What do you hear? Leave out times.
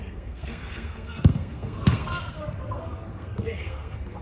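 A football being kicked on an artificial-turf pitch.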